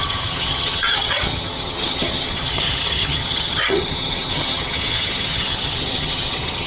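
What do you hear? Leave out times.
Ahi tuna steaks sizzling on a hot steel flat-top griddle, with a metal spatula clacking and scraping against the griddle top several times as the steaks are turned.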